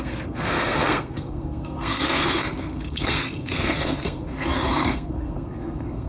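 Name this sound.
eating noodles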